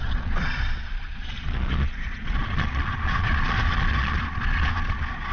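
Strong wind buffeting the microphone on a sea kayak, with wind-driven chop washing around the boat.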